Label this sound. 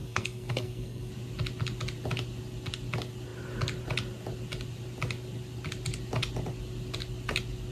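keyboard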